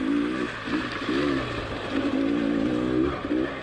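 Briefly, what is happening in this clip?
Dirt bike engine under constant throttle work.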